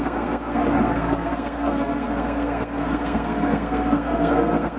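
Doosan DX55 mini excavator's diesel engine running steadily under working load, with a constant low hum.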